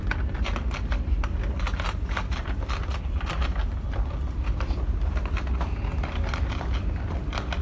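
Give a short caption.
Shopping trolley rattling as it is pushed along, a really noisy, fast run of clicks and clatter, with a low rumble underneath.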